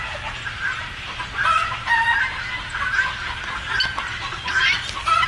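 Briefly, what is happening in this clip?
A large flock of wild birds calling at once overhead.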